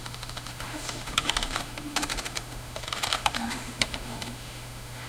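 Computer keyboard typing. It opens with a quick, even run of key clicks, followed by irregular keystrokes and one sharper keystroke near the end.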